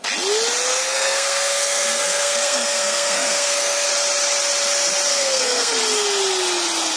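Bosch GWS 6-100 angle grinder's universal motor, just refitted with a new field coil, switched on and running with no disc: it winds up to speed in about half a second to a steady whine. A couple of seconds before the end, its pitch begins to sink slowly.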